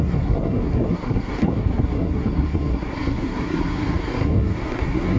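Motor vehicle driving on a dirt road: its engine running steadily, with a hum that fades in and out over a dense rumble of road noise.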